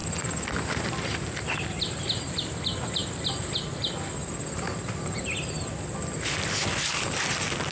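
Outdoor ambience: a bird gives a quick run of about eight short chirps, each falling in pitch, over a steady high insect whine. Near the end there is the louder rustle of someone stepping and shifting in tall grass, with a few light clicks earlier on.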